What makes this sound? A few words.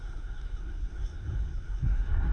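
model aircraft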